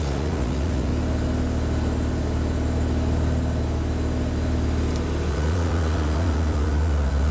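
Mazda FD RX-7's twin-rotor rotary engine idling steadily, with the A/C switched on for charging the system through the low side.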